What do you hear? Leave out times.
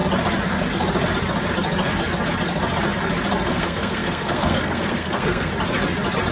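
Six-cylinder Baudouin slow-running marine diesel engine running steadily, with a continuous knocking beat.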